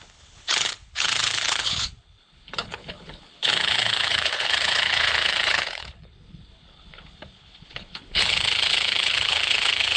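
Impact wrench hammering in four bursts, two short ones and then two of about two seconds each, running down the screws of a coil spring compressor to compress a front coil spring.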